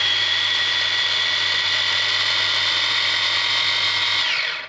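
Kenwood electric mini chopper running with a steady whine as it blitzes a fresh coriander and spice mix. Near the end the motor is let off and winds down in pitch, then is pressed on again.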